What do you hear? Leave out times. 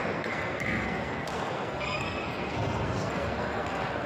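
Badminton doubles play in a large hall: sharp racket strikes on the shuttlecock and short squeaks of court shoes, over a steady hubbub of voices and play from neighbouring courts.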